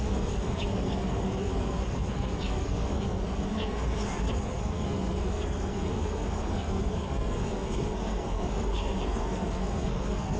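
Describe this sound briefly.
Insects buzzing and trilling.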